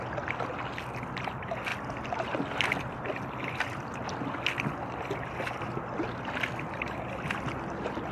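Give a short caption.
Paddling an inflatable kayak: irregular small splashes of the paddle and water lapping at the hull over a steady low rush of noise.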